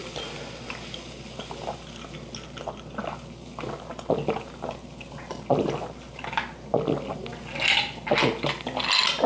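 Two men gulping down drinks from glasses: a run of small swallowing and sipping sounds and light clicks, growing busier toward the end, then a loud voiced exhale near the end.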